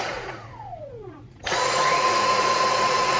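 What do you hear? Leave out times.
Cordless stick vacuum motor switched on for a moment and winding down with a falling whine.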